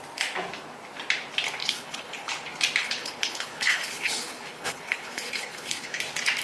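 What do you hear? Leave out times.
Clear plastic mask pouch being kneaded by hand to mix the Meeth Morerich face mask inside, the plastic crinkling and crackling irregularly, with a couple of sharper taps.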